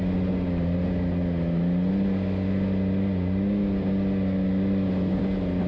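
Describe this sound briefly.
Side-by-side UTV engine running steadily on a trail.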